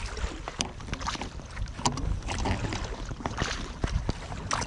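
A double-bladed kayak paddle stroking through the water to drive an Alpacka Mule packraft, with a splash every second or so as each blade dips in on alternating sides. A steady low rumble of wind on the microphone runs underneath.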